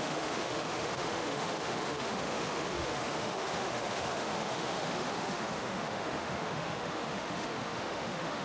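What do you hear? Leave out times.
Mountain stream rushing over boulders and small cascades, a steady rush of water.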